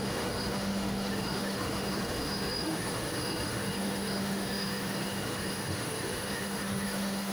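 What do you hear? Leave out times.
Ship's engine-room machinery running: a loud, steady, continuous din with a low hum and thin high whines over it, unchanging throughout.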